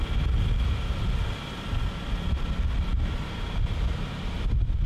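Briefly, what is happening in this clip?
Small boat's Yamaha 9.9 outboard motor running steadily, with wind rumbling heavily on the microphone.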